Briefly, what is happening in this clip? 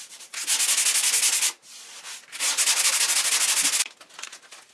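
Hand block sanding of body filler on a car fender: a Dura Block sanding block with 3M sandpaper rasping in quick back-and-forth strokes.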